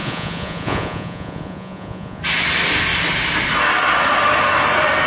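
MBTA Orange Line subway train pulling out of the station, with a sudden loud hiss of released air starting about two seconds in and growing louder a second later.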